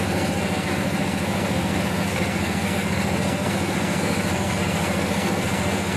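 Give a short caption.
Band sawmill running steadily as its blade saws lengthwise through a large log: an even machine hum of layered pitches that holds at the same level throughout.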